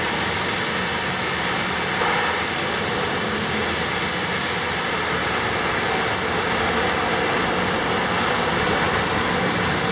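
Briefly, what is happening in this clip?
The twin Garrett TPE331 turboprop engines of a Dornier 228 running at low power while the plane taxis, a loud steady turbine whine with a high tone over a rushing noise.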